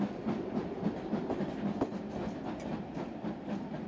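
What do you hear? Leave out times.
Steam locomotive hauling a train of carriages away, its exhaust beating in a steady chuffing rhythm over the rumble of the coaches on the track.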